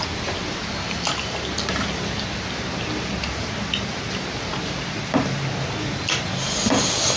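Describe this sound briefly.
Close-miked eating sounds: chewing pork belly with soft wet mouth clicks, and fingers squishing rice on the plate.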